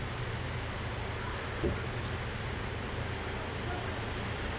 Datong Rd., Chenggong Township - Rain and Traffic Sound
Traffic Sound, The sound of rain, Thunder, In front of the convenience store
Zoom H2n MS+XY
Chenggong Township, Taitung County, Taiwan, 8 September 2014, 16:10